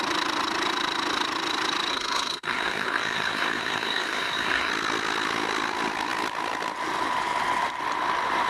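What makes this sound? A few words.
milling machine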